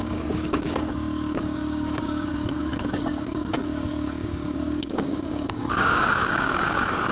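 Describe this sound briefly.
An air compressor runs steadily with a low hum while a wire fitting brush scratches and clicks against copper fittings.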